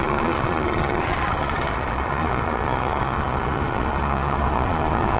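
Busy road traffic, mainly bus and truck engines, running steadily as heavy vehicles pass close by.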